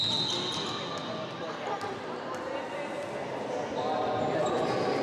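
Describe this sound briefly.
Youth handball match in a large sports hall: the ball bouncing on the wooden floor among children's shouts and sneaker squeaks.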